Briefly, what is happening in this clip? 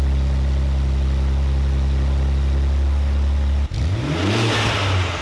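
BMW G80 M3's twin-turbo straight-six through a Fi Exhaust valvetronic catback with the valves closed.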